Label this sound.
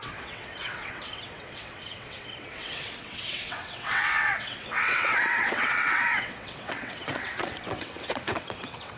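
crow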